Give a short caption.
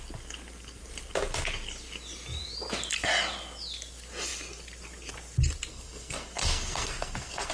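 Close-miked chewing and mouth sounds of people eating fries and breaded cutlet.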